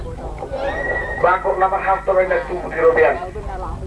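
A person's voice in phrases, its pitch wavering.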